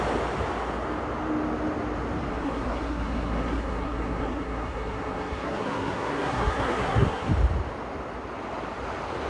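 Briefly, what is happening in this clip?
Small sea waves breaking and washing up on a sandy shore, with wind buffeting the microphone as a low rumble.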